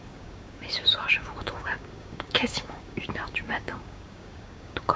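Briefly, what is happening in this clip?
A woman whispering in French, in short phrases with brief pauses between them.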